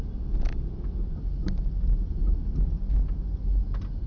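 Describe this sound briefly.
Car driving at night, heard from inside the cabin: a loud, steady low road rumble with frequent irregular knocks and clicks.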